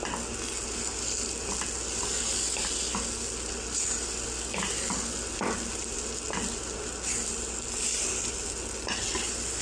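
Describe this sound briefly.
Beaten eggs sizzling faintly in a nonstick frying pan while a wooden spatula stirs and scrapes them.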